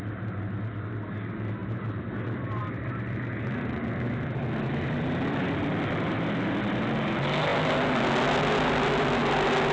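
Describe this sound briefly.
Pro stock race cars lapping an oval track, their engines running together in a continuous loud drone.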